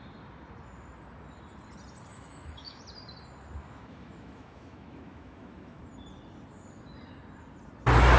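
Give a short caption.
Birds chirping faintly over a quiet outdoor background.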